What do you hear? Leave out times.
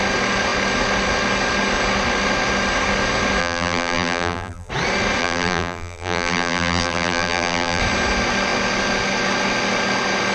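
RC race boat's motor running at a steady high speed with a whine.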